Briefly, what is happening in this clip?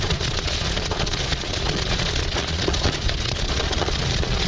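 Heavy rain hitting the windshield and roof of a Ram pickup, heard from inside the cab as a steady hiss over the low, even rumble of the truck driving on the highway.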